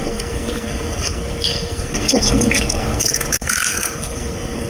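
A person biting and chewing food, faint crisp crunching clicks coming in small clusters.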